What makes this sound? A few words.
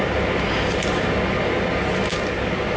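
paper sheets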